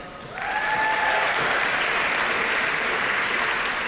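Audience applauding, starting about half a second in and going on steadily.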